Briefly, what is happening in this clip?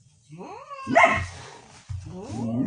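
Husky-type dog crying out in a string of short yelps and whines that rise and fall, ending in one long, steady cry.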